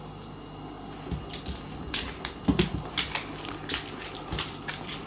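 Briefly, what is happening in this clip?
Cat pouncing on and grappling a plush kicker toy on a wooden floor.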